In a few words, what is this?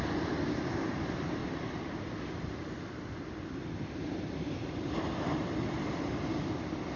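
surf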